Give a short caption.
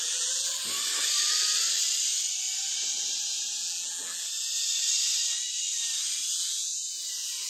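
Zip-line trolley running along a steel cable.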